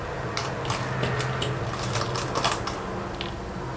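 A scattering of light clicks and ticks, most of them within the first three seconds, as sewing pins are picked up and handled by hand, over a low steady hum.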